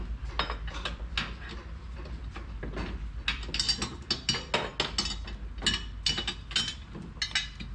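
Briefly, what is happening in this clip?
Hand tools working on a car's rear suspension.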